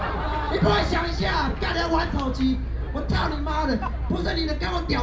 Taipei City, Taiwan - Profanity
People and students occupied the Legislature Yuan, The night before the end of the student movement, A lot of students and people gathered in front of the Plaza, Post to complain against the student movement during, Very special thing is to require the use of such profanity as the content
9 April 2014